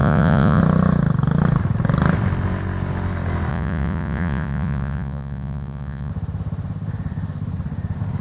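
Dirt bike engine running loudly at first, easing off over about two seconds to a low, steady putter.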